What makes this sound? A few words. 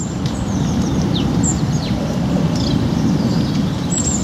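bird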